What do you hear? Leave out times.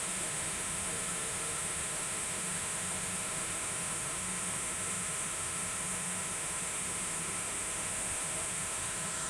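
Circular knitting machines running, a loud, steady mechanical whir with a strong even hiss.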